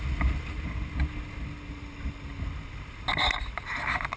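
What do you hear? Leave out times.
Motorcycle riding heard from the bike itself: a steady low engine and road rumble with wind on the microphone.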